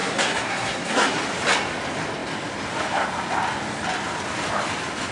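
Freight cars rolling past, their steel wheels clicking irregularly over rail joints above a steady rumbling noise.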